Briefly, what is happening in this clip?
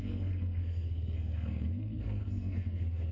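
Honda Civic demo-cross car's small four-cylinder engine heard from inside its stripped cabin, running with a steady low drone and revving up and back down several times as the car moves off.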